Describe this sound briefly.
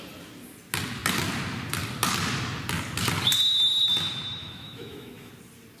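A volleyball bouncing on a gym floor, with a few more thumps over the hall's din.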